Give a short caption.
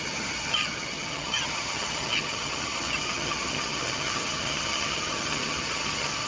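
Waterfall pouring onto a rock shelf, with water rushing across the shallow pool.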